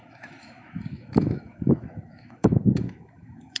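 Handling noise as wooden decor signs are moved and swapped in the hands: a handful of low thumps and one sharp click over a faint outdoor hiss.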